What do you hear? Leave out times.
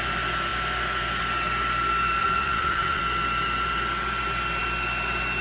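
Small handheld electric dryer running steadily with a high motor whine and rushing air, blown over wet chalk paste to dry it.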